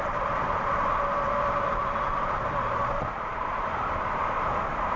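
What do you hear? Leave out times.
A car driving at highway speed, its steady tyre and road noise running evenly with engine hum underneath.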